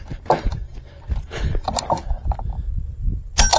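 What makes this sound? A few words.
air rifle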